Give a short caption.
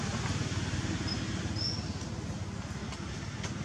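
Steady low rumble of outdoor background noise.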